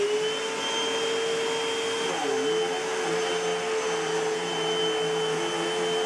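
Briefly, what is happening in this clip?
Hoover WindTunnel 2 Pet Rewind bagless upright vacuum cleaner switched on.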